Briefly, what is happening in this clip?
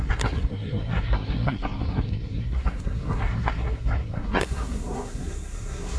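Open safari jeep driving on a dirt forest track: a steady low rumble of engine and tyres, with wind on the microphone, under people talking.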